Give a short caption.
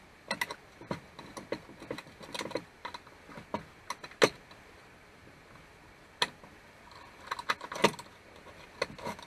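Hand tools and small metal chainsaw parts clicking, clinking and knocking irregularly as the housing of a 1958 McCulloch Mac 35A chainsaw is taken apart.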